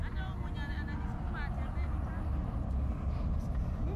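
Steady low rumble of wind buffeting the microphone, with faint voices of people calling out now and then.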